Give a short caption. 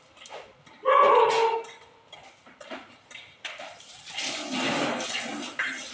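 Burning straw crackling with scattered pops.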